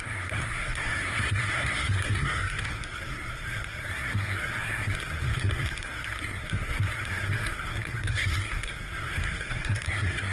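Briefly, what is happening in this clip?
Skis sliding and carving down a groomed snow run, a steady scraping hiss with occasional sharp clicks, mixed with wind buffeting the microphone in irregular low thumps.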